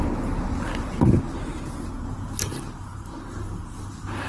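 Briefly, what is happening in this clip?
Dry firewood sticks and a hollow concrete block knocking together as a small wood fire is laid: a handful of sharp knocks.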